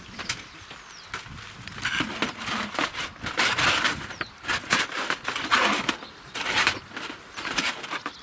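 Folding aluminium stove windscreen being opened out and stood up: thin metal panels rattling and clattering, with sharp clicks throughout and the busiest rattling in the middle.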